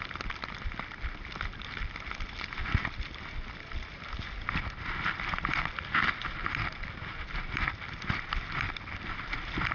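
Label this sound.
skis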